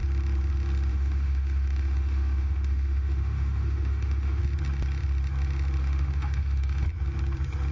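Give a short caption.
Boat engine running hard and steady as the boat speeds along, a loud low drone.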